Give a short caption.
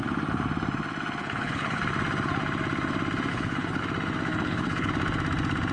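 Kubota walking tractor's single-cylinder diesel engine chugging steadily as it pulls a trailer loaded with rice sacks through muddy field stubble. Its pace and loudness shift a few times as the load changes.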